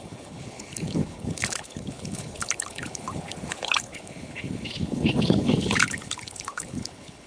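Water sloshing and splashing in shallow water as a small fish is hooked and swung up out of the water on a fishing pole, the splashing loudest about four and a half to five and a half seconds in.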